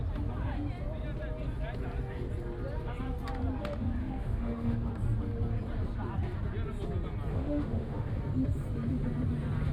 英才觀光夜市, Miaoli City - Walking in the night market
Walking in the night market